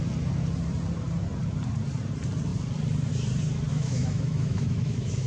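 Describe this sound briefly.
Steady low engine hum of distant vehicles.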